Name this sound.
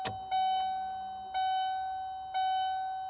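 car chime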